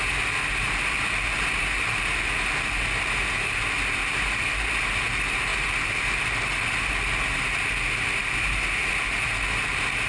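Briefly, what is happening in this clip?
Sport motorcycle under way on a road.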